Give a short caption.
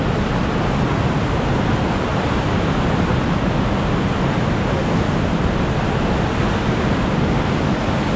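Steady, loud rushing outdoor noise with no clear pitch.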